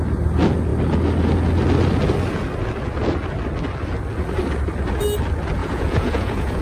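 Motorcycle on the move: a steady engine hum under wind rushing over the microphone.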